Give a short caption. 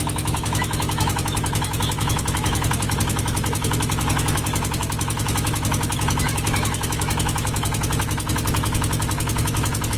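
Motorboat engine running steadily with a fast, even beat while the wooden boat moves under power.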